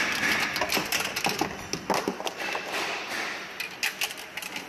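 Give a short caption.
Rotary-roller parts/sprue separator running, with small plastic moulded parts and sprues clattering and clicking continuously as they tumble over the turning rollers.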